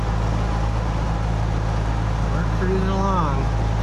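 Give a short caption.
Road and wind noise inside the cab of an electric-converted pickup truck at about 70 mph on the freeway.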